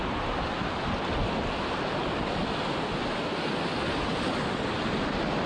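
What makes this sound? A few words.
river rapids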